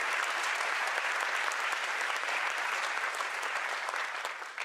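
Audience applauding, dense steady clapping that dies away near the end.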